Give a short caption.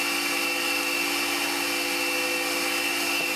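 Steady mechanical hum of running machinery: several held tones over an even whirring noise, unchanging.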